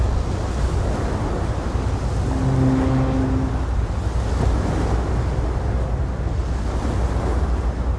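Steady rush of water and a low rumble from a motor boat passing on a river with its bow wave, with a short low humming tone about two and a half seconds in.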